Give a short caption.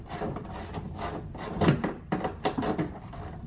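Irregular clicks, knocks and rubbing of hands and a hand tool working on the bolts of a new window regulator inside a car door's metal inner panel.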